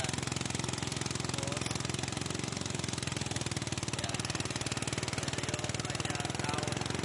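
Portable engine-driven rice thresher running steadily, its small engine chugging in a rapid, even beat.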